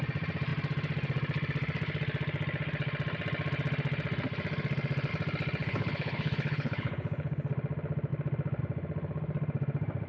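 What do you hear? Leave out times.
Engine of a motorized outrigger fishing boat running steadily at cruising speed while underway.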